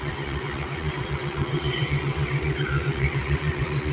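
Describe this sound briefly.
Hamm HD 99 tandem asphalt roller running and rolling slowly past.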